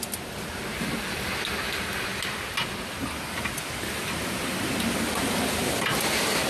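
Scattered sharp clicks of a torque wrench as the water pump bolts are tightened to a low 11 foot-pounds, over a steady background hiss. The loudest clicks come near the end.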